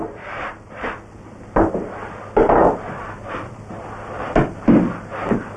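Bread dough being kneaded by hand and thumped down on a floured wooden table: irregular thuds and slaps with softer rubbing between them, the loudest about two and a half seconds in and twice around four and a half seconds in.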